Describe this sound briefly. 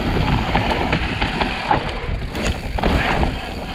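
Mountain bike ridden along a dirt singletrack: tyres rolling over dirt and roots, with the bike knocking and rattling over bumps, and wind rumbling on the camera microphone.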